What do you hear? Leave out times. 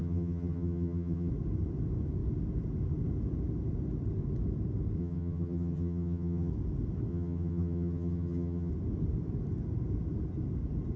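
Steady low rumble of a Boeing 737-800's CFM56 engines and airflow, heard inside the passenger cabin on final approach with the landing gear and flaps extended.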